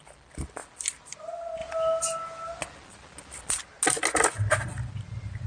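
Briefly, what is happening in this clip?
Wooden klampis beads and an elastic cord handled close up: scattered light clicks.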